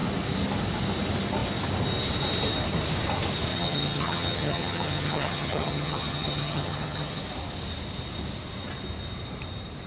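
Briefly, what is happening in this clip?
Passenger train of blue coaches with the DT668 steam locomotive coupled behind, rolling past on the rails.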